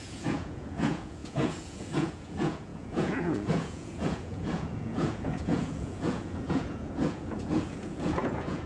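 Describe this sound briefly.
Loud, steady hiss of steam from GWR 57xx pannier tank locomotive no. 5764 as it pulls out.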